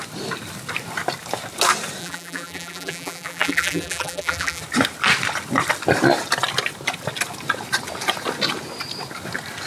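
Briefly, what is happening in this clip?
Pigs rooting in rocky ground.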